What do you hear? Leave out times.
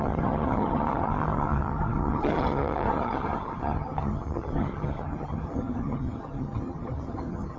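Car driving, heard from inside the cabin on a dashcam: steady engine and road noise.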